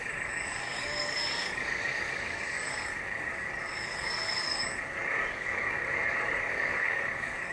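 LESU 1/14 metal RC articulated dumper running as it drives and turns. A steady whine is joined by a higher thin tone that comes in for about a second at a time, a few seconds apart.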